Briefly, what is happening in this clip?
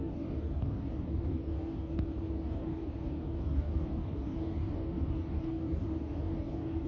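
Steady rumble of a Metrolink passenger train rolling along the line, heard from inside the coach, with a constant low droning hum.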